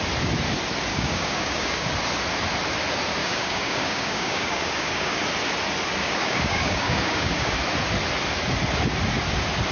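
Steady rushing of a tall waterfall and of stream water cascading over rocks. In the second half, low gusts of wind buffet the microphone over it.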